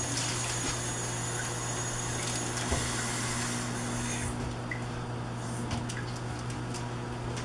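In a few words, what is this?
water tap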